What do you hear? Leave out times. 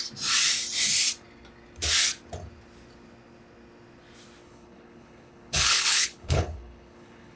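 A hose-fed industrial steam iron gives short hisses as it presses wool trousers.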